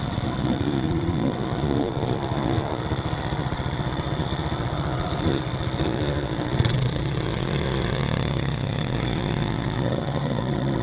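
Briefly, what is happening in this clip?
ATV engine heard from on board while riding a muddy trail, revving up and down with the throttle.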